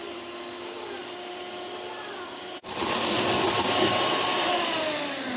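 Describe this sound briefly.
Electric hand mixer running, its beaters whipping cream in a glass bowl until firm.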